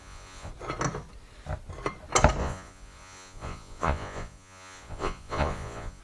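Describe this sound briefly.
Head gland nut being spun down on a hydraulic cylinder barrel and tightened with a large wrench.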